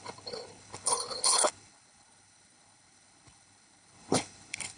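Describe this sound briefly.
Light metal clicks and clinks of a restored oil can being reassembled by hand: the spout tube with its brass knurled nut is fitted and threaded onto the painted steel can. A few clicks.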